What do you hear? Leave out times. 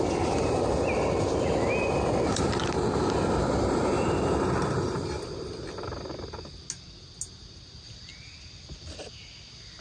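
Portable gas canister stove burning under an aluminium kettle with a steady hiss.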